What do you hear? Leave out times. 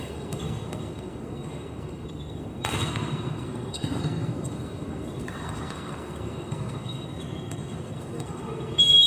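Volleyball rally in a sports hall.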